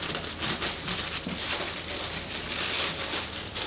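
Clear plastic bag crinkling and rustling as it is handled and the dough inside is worked out of it, a dense run of irregular crackles.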